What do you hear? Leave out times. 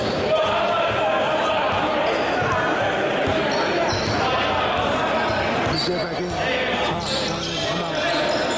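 A basketball bouncing on a hardwood gym floor during play, the strikes echoing around a large hall, with voices of players and spectators running through.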